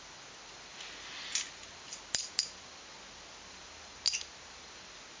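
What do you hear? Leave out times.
Metal coins clicking against one another in the hands during coin sleight of hand.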